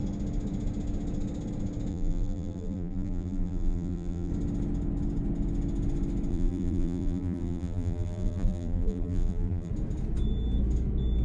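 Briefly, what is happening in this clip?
Anadolu Isuzu Citibus city bus driving, heard from the driver's cab.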